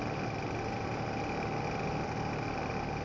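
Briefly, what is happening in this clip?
Paramotor engine and propeller running steadily in flight.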